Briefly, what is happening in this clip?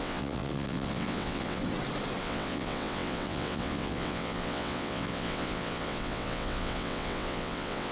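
Steady rain falling on pavement.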